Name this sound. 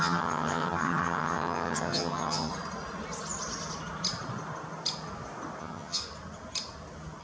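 traffic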